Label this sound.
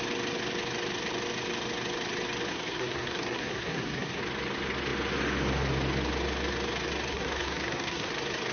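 car engine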